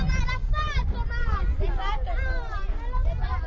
Taranto, città vecchia, costruzione park Urka di LABuat - Taranto, Voci Parco Giochi LABuat